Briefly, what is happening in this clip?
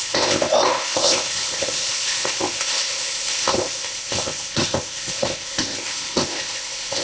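Fried rice with shrimp and squid sizzling in a hot pan while a spatula stirs and tosses it. The steady frying hiss is broken by frequent, irregular scrapes and knocks of the spatula against the pan.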